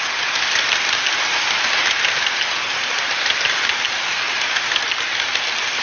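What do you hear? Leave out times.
Model train freight cars rolling past close by: a steady rushing clatter of small wheels on the track.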